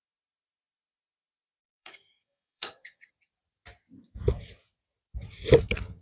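Cloth-handling noises starting about two seconds in: a few short sharp clicks, then two rustling thuds as the cut layers of fabric are moved and pressed down on a hard tiled floor, the second one the loudest.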